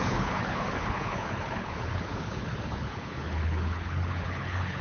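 Traffic noise on a city street, with a garbage truck's engine running. A low engine hum grows louder about three and a half seconds in.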